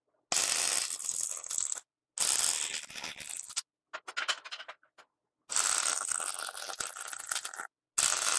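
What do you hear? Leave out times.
MIG welding arc crackling in about ten separate bursts that start and stop abruptly.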